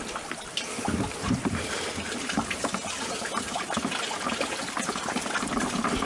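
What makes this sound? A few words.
pouring water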